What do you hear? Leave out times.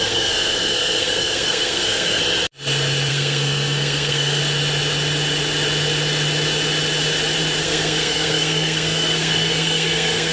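Boeing 777-200ER's GE90 turbofan engines running steadily during a ground run-up: loud jet noise with a high steady whine.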